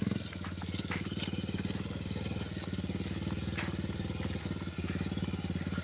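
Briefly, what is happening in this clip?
Yamaha TT-R150 dirt bike's single-cylinder four-stroke engine, breathing through an aftermarket sport exhaust, revving hard as the bike climbs over rocks.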